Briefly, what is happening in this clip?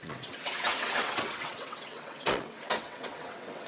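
Water running from a kitchen tap into a sink, with a few sharp knocks.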